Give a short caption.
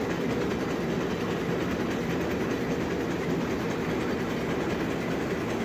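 Sulzer 6RTA62 slow-speed two-stroke marine diesel main engine running at full speed, heard close up as a loud, steady mechanical din.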